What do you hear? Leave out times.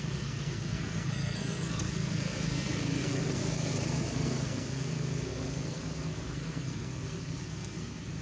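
Road traffic: a motor vehicle's engine rumble with tyre noise.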